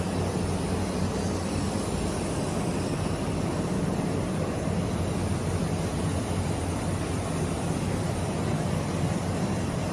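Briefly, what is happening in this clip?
Solar PV ribbon tinning machine line running: a steady mechanical noise over a low hum.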